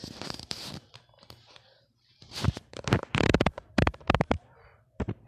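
A dense run of irregular sharp clicks, knocks and crackles, dropping to near quiet for about half a second around one and a half seconds in, then thick again.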